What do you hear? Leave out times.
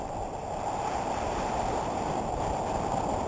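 Dog sled gliding fast over packed snow: a steady rushing hiss from the runners on the snow, mixed with wind on the microphone.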